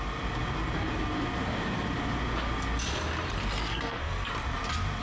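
Steady low engine rumble with scattered metallic clanks and rattles from scrap metal being handled, the clatter thickest around the middle and again near the end.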